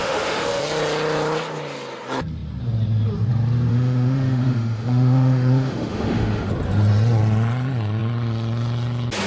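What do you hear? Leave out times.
Off-road race car's engine revving and accelerating hard on a dirt course, its pitch rising and falling through the gears.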